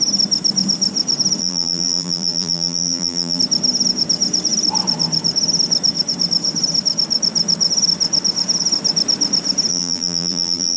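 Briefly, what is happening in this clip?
Insects trilling steadily in a high, unbroken tone.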